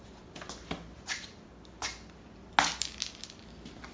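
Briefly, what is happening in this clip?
Scattered clicks, taps and scrapes on a hard tile floor as a cat runs and plays.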